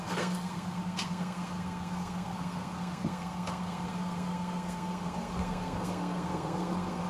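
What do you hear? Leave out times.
Tram running, heard from inside the passenger cabin: a steady electric hum with rolling noise and occasional sharp knocks.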